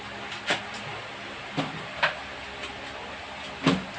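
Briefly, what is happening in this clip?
A plastic shelf rack standing in for a walker, lifted forward and set down again on a tiled floor: a series of irregular knocks and clatters.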